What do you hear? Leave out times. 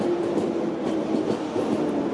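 London Underground electric trains.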